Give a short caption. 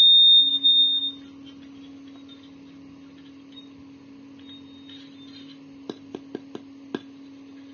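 Wireless lavalier microphone set playing through a speaker.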